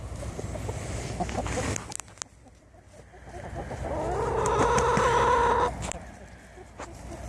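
A rooster crows once: a long call that starts about three seconds in, rises, holds steady and cuts off sharply. Hens cluck quietly around it, and a couple of sharp knocks stand out, one before the crow and one just after it.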